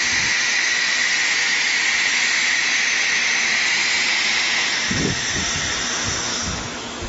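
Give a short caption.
Automatic tool-change spindle of a 4-axis stone CNC router blowing compressed air during a tool swap.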